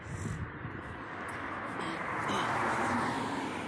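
A car passing on a nearby road: tyre and engine noise swelling to a peak about three seconds in, then easing off.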